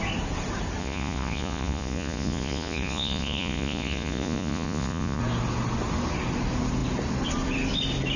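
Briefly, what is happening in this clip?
Birds chirping and twittering in short scattered calls over a steady low background rumble.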